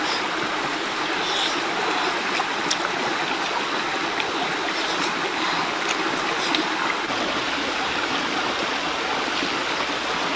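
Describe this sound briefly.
Shallow rocky stream flowing: a steady rush of running water, with a few brief clicks over it.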